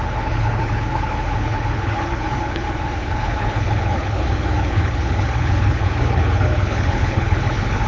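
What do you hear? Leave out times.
1988 Porsche 911 Carrera's air-cooled 3.2-litre flat-six idling steadily, with a thin steady whine over the low engine note.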